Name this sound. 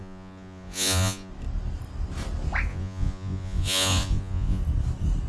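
breathing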